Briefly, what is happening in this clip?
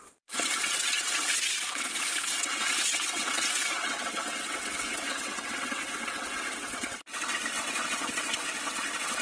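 Water pouring steadily from a pipe spout set in a stone wall and splashing into a shallow rock pool.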